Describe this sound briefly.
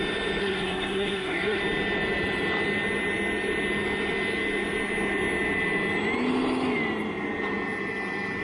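80mm electric ducted fan of a Freewing Avanti S jet whining steadily at low taxiing throttle, a high steady whine over a rushing hiss.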